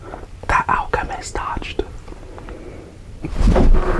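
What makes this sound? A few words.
voice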